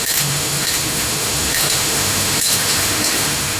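Scattered light clicks and ticks from the frying pan of simmering chili garlic sauce and the utensils at it, five or six in all, over a faint steady hum.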